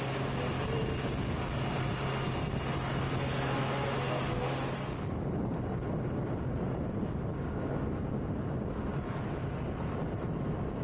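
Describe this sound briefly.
Jet aircraft noise.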